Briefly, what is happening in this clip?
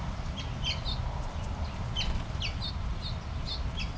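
Small songbirds chirping out of sight.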